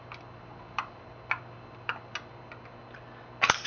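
Light clicks and taps of a thin aluminium soda-can diaphragm disc being test-fitted inside a PVC horn body: a few scattered ticks, then a louder cluster of sharp clicks near the end, with a low steady hum underneath.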